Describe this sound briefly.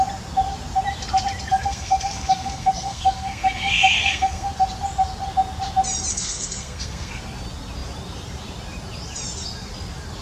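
Outdoor ambience of bird calls.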